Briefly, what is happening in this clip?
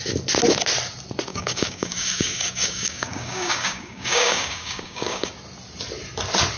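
Stiff sailcloth rustling and crinkling in irregular bursts, with small clicks, as it is handled and pressed down along a glued seam.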